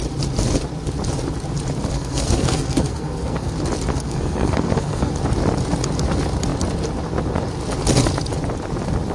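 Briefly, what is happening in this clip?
Wind buffeting the microphone of a camera mounted on a moving road bicycle, a steady rushing noise with a few brief hissier gusts.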